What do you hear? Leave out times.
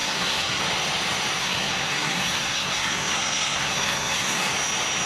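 Airbus A321's twin jet engines running at taxi power as the airliner rolls by. A steady jet noise with a thin, high, constant whine above it.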